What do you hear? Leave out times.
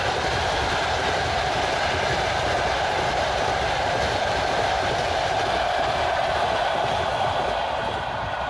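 A passenger train hauled by an EP2K electric locomotive passes close by at speed, with a steady rumble and the noise of wheels running on the rails.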